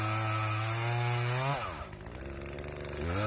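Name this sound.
chainsaw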